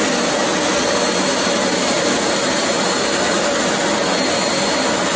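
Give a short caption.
Hoover SpinScrub 50 Power Scrub Deluxe carpet cleaner running steadily while being pushed over carpet: an even rush of suction with a steady motor whine.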